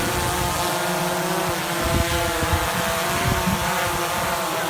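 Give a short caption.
DJI Phantom quadcopter hovering close by: its four propellers and motors make a steady buzzing drone of several pitches, which wavers slightly as the craft adjusts its position.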